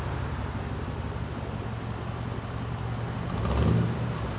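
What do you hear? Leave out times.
Classic car engines driving past one after another.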